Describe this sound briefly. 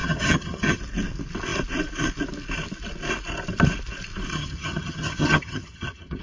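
Underwater knocking and scraping of a thin probing stick and gloved hand against reef rock.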